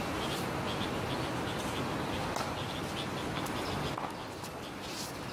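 Tennis ball struck by rackets and bouncing on a hard court: a few sharp pops, the loudest about two and a half seconds in, two fainter ones about a second later. Under them is a steady outdoor background with faint, quick chirping.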